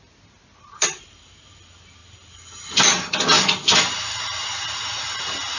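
A sharp click, then compressed air let into a homemade six-cylinder air engine: a rising hiss, three loud blasts of air, then a steady rushing hiss.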